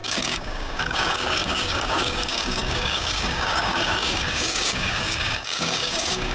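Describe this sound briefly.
A tool working the outside of a spinning claret ash bowl blank on a wood lathe: a scraping, rasping hiss in passes that breaks off briefly a few times, over the lathe's steady hum.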